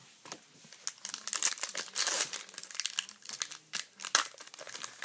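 Trading-card pack wrapper being torn open and crinkled by hand: a run of irregular crackling rustles, densest about two seconds in, with a few sharper snaps near the end.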